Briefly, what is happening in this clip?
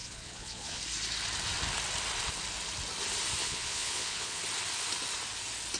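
Vegetables frying in hot oil in an iron karai over a wood fire, stirred with a metal spatula.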